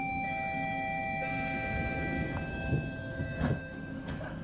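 A London Underground train running, heard from on board: a steady rumble with several held whine tones from the electric traction equipment, and a few knocks from the wheels over the track in the second half.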